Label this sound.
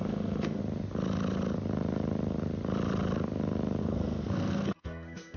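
cat purr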